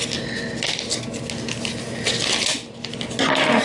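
Steak knife slitting open a paper envelope: a run of short, scratchy cuts and clicks, then a louder paper rustle near the end as the envelope is handled.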